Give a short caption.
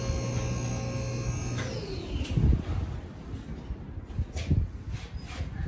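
The electric motor and hydraulic pump of a four-post car lift's power unit run steadily, raising the empty runways.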